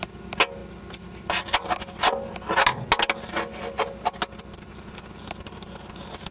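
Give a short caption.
A wrench tightening an oil drain plug under a car: irregular metallic clicks and clinks in clusters as the wrench is worked back and forth.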